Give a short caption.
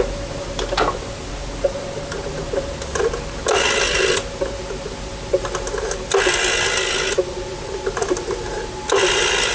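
Rotary-dial telephone being dialled over a steady dial tone.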